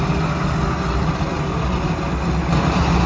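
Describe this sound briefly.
Steady, loud rumble of heavy industrial machinery.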